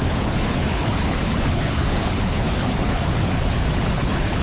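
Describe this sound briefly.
Iguazu Falls' large waterfall, a loud, steady rush of falling water that does not let up.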